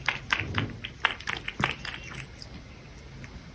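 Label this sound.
cat lapping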